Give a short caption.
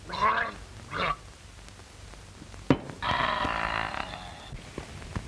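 A man's comic vocal reaction to gulping strong liquor.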